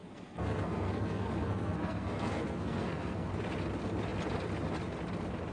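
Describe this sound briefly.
Steady rumbling noise of a vehicle in motion.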